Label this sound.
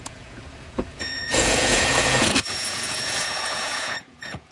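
power drill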